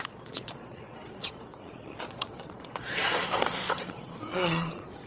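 A man chewing a piece of raw aloe vera leaf: scattered soft mouth clicks and smacks, with a longer hiss-like stretch about three seconds in.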